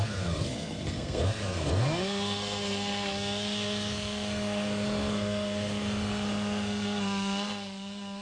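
Gas chainsaw revved sharply a few times, then held at a steady high full-throttle pitch, cutting into a tree trunk, easing off slightly near the end.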